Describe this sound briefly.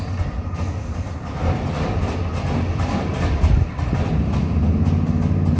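A Trabant's two-stroke two-cylinder engine running as the small car drives off.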